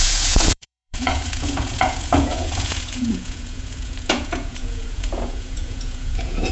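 Chopped onion, carrot and green beans sizzling in oil in a frying pan, being stirred with a wooden spatula. The sizzle is loudest at first, cuts out briefly just under a second in, then carries on quieter with a few sharp clicks.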